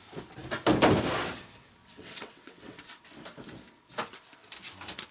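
Cargo being handled in a helicopter's metal cargo hold: one loud, heavy bang about half a second in that rings briefly, then a few lighter knocks.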